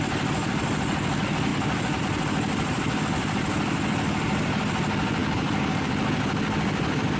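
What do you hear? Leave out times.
Log-carriage bandsaw mill running steadily while its blade saws lengthwise through a teak log: a continuous machine drone under the hiss of the blade in the wood.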